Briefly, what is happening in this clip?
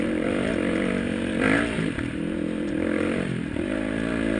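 Dirt bike engines idling at a stop.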